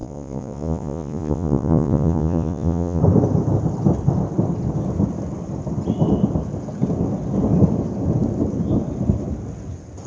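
Rolling thunder: a long rumble that comes in suddenly, swells and fades over several seconds, dips near the end and then rises again.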